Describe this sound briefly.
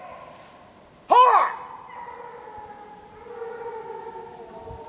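Distant pack of Penn-Marydel foxhounds giving tongue on a fox's line, several long drawn-out cries overlapping in chorus.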